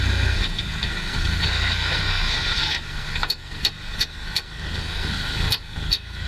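Tractor diesel engine running steadily, easing off about halfway through. Six sharp knocks or clacks come over it in the second half.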